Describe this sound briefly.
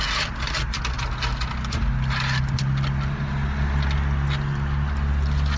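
Car engine idling.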